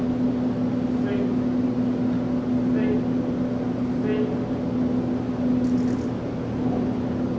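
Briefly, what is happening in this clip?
A steady mechanical hum with one strong constant low tone, like a ventilation fan or heater running, with a few brief faint sounds over it.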